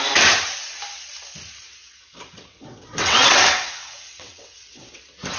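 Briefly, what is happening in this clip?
DeWalt cordless nailer firing nails into cedar wall boards.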